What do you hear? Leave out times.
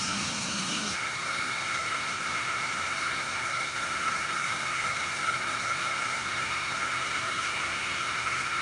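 Carpet-cleaning hot-water extraction equipment running steadily: a motor drone with a hiss of suction.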